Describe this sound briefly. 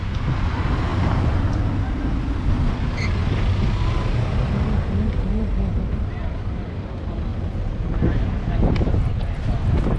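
City street ambience: steady road-traffic noise with passers-by talking.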